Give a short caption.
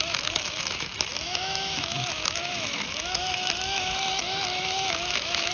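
Small electric motor of a homemade miniature lawn mower spinning its blade, a steady whine whose pitch briefly sags under load, over a dense crackle of grass being cut.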